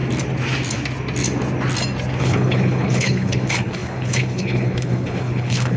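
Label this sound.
hand tools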